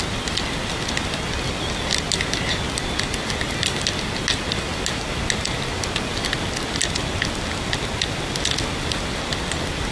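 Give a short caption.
Wood fire of split logs crackling, with irregular sharp pops and snaps.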